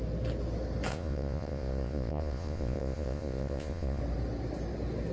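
Steady hum and rumble of an ET127 series electric train standing at the platform with its doors open, its onboard equipment running with a steady tone. A single sharp knock about two seconds in.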